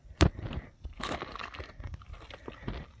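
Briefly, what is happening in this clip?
Hiking footsteps crunching on loose rocky desert ground, uneven and irregular.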